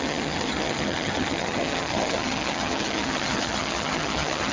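River water rushing past, a steady, loud wash of noise that does not let up.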